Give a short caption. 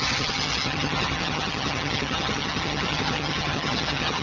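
Engine-driven homemade circular saw running with a fast, even pulsing while its blade rips lengthwise through a petung bamboo stem.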